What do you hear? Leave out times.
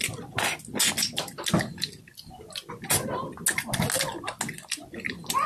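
Close-up eating of cooked snails in the shell: many short, sharp mouth clicks and smacks at an irregular pace as the snails are sucked from their shells and chewed.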